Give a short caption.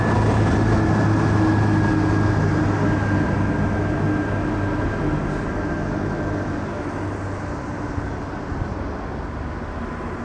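A passing train moving away.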